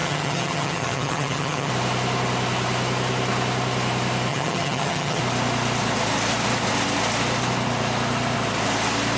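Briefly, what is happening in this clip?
John Deere 332 garden tractor's 16 hp Yanmar three-cylinder diesel idling steadily.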